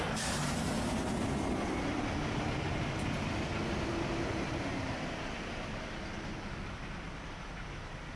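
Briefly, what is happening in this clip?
Semi truck's diesel engine running, its pitch shifting.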